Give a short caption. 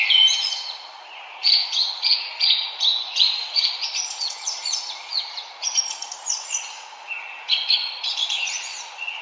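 Many forest birds singing at once: a dense, continuous chorus of overlapping chirps, trills and whistled phrases, over a steady background hiss.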